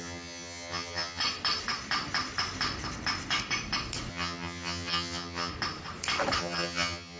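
A handheld lighter being struck over and over, a quick run of sharp clicks at about three or four a second, while it is worked to light an oily rag.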